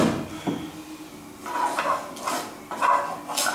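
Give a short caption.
Light, irregular clicks and knocks of hands working among the wooden pallets and wire pull-downs under a pipe organ's swell soundboard, checking them for debris. About six small knocks.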